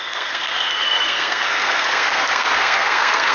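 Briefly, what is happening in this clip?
A large crowd applauding and cheering, fading in from nothing and swelling steadily.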